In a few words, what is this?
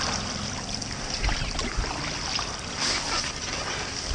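paddle strokes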